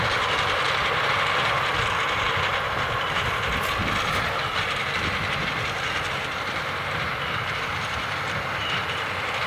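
Fendt 936 tractor working under load as it pulls a CLAAS Quadrant 5300 big square baler through straw: a steady engine drone mixed with the baler's continuous mechanical clatter and low, irregular knocking.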